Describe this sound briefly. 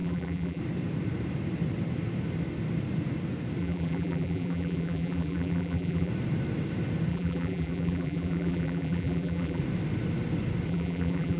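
Steady cabin noise of a Boeing 737 airliner in flight, heard from a window seat: the jet engines and the rush of air over the fuselage.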